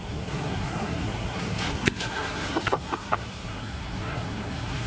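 Steady rush of turbulent spillway outflow with wind buffeting the microphone. A sharp click about two seconds in and a few short high squeaks around three seconds in.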